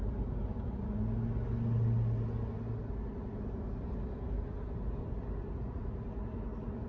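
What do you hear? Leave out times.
Steady road and engine noise of a car cruising at freeway speed, heard from inside the cabin.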